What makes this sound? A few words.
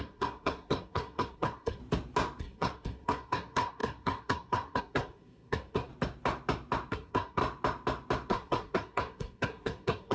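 knife chopping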